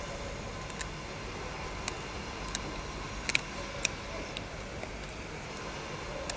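American Staffordshire Terrier puppies chewing and tugging at a thin stick: faint, irregular sharp clicks and ticks of teeth on wood, over near silence.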